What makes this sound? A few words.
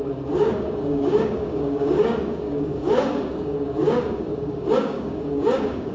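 race car engine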